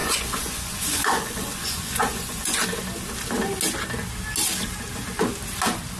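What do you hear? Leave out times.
A spatula stirring and scraping through pork and tomato paste frying in a metal pan, with irregular sharp scrapes and taps against the pan over a steady sizzle.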